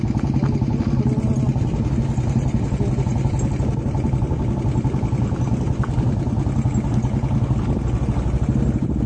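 Motorcycle engine running steadily at a low, even beat.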